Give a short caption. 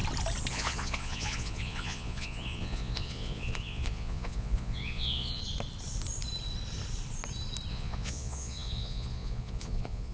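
Small birds singing and chirping on and off over a steady low rumble of outdoor ambience, with a few sharp clicks.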